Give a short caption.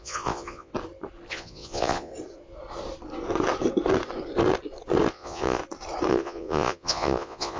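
Crushed ice being bitten and chewed close to the microphone.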